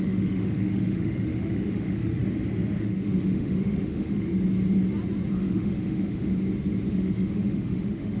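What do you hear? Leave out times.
Boeing 777-300ER's GE90-115B jet engines running at taxi power, a steady low rumble with a faint high whine, heard from inside the passenger cabin.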